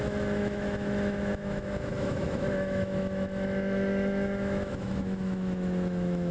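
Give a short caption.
Honda Hornet's inline-four engine cruising at a steady highway pitch, heard from the rider's helmet, with wind rushing over the helmet-mounted camera.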